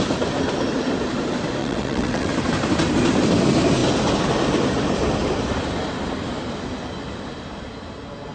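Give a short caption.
Diesel-hauled herbicide sprayer train of tank cars and boxcars passing close by. The locomotive's rumble builds as it approaches.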